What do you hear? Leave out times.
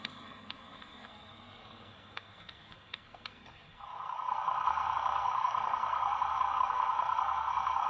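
OO gauge model train running on the layout: a few light clicks.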